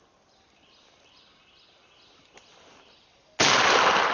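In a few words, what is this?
gunshot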